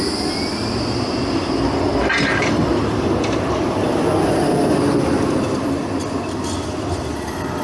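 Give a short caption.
Tram running past on its rails.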